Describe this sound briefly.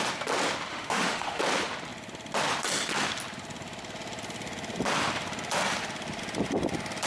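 Gunshots from blanks fired in a staged gunfight.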